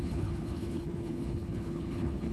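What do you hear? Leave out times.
LRT Line 1 light-rail train running along elevated track, heard from inside the car: a steady low rumble.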